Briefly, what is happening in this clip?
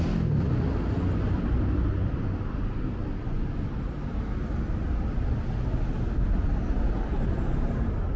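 City street traffic: a continuous wash of passing cars.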